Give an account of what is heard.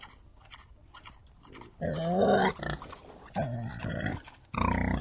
Pig Chewing And Grunting 01
Some pigs eating and then grunting.
animal, chomp, crunch, munching, pigs, swine